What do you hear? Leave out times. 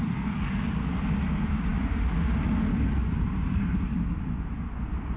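Eurofighter Typhoon's twin EJ200 turbofan engines, a loud, steady jet roar as the fighter flies its display.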